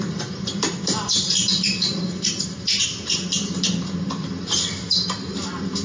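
Tennis rally on an outdoor hard court: several sharp racket-on-ball hits, the loudest about five seconds in, among many short high-pitched squeaks of sneakers on the court surface.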